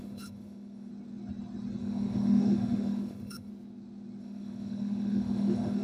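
A steady low mechanical hum, swelling slightly twice, with a few faint clicks.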